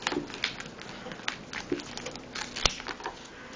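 Scissors snipping through the edge of layered duct tape in a run of short, crisp cuts, trimming off rough edges. A sharper click about two and a half seconds in.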